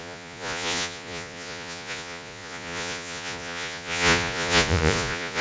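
Thin plastic bag crinkling and rustling in the hands as a cap is worked out of it. The sound comes in irregular bursts and is loudest in the second half.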